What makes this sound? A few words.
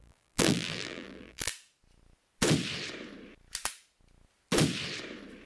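toy gun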